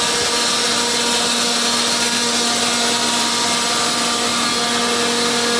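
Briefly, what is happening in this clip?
Landis plain cylindrical grinder running under power: a steady machine hum with several steady tones over an even noise.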